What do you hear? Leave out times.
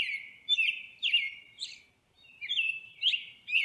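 Felt-tip marker tip tapping quick dots onto paper.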